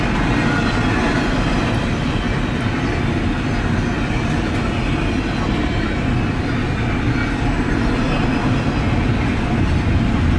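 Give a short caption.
Double-stack intermodal container train rolling past: the steady rolling noise of the well cars' wheels on the rails, heaviest in the low end.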